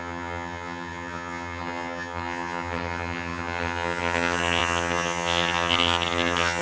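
FTF truck's Detroit Diesel 6V92 two-stroke V6 engine heard from inside the cab, running steadily under load. About halfway through it gets louder and its pitch climbs as the truck speeds up.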